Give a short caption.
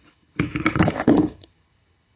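Plastic wrapping of a toy capsule being torn and crinkled by hand, with light clicks and knocks of the plastic shell halves.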